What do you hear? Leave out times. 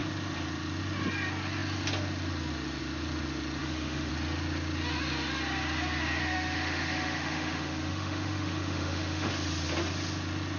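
Wheeled hydraulic excavator's diesel engine running steadily as the boom and bucket work, its low note dipping and recovering a few times as the hydraulics take load.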